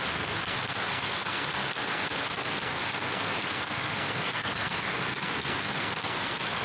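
Steady rain falling on a stone-paved courtyard: an even hiss with scattered ticks of single drops.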